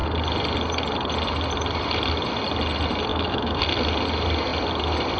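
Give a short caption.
Steady rolling noise of a bicycle ridden along a path, mixed with traffic noise from the M6 motorway.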